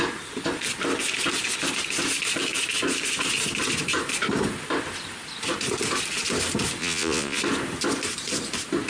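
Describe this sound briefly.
Stiff bristle brush dabbing and scrubbing oil paint onto primed paper: a rapid run of short, scratchy taps with a few brief pauses.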